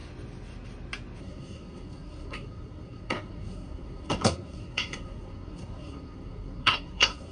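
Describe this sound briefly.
Handling noise of a propane cylinder and torch: metal clinks, taps and light rubbing as the cap comes off the propane cylinder and the brass fitting of a Harbor Freight handheld propane torch is screwed onto the cylinder.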